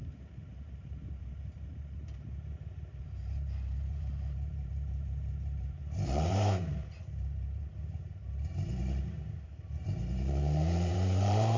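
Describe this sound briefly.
BMW E92 328i's straight-six through a catless exhaust, running steadily at low revs.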